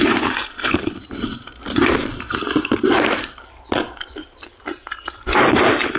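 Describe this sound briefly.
A person chewing and crunching food up close, in irregular bursts.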